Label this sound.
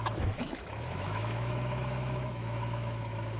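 engine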